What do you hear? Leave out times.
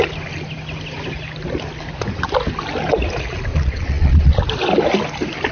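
Kayak being paddled: irregular splashing of paddle strokes and water lapping at the hull, with a few sharp knocks.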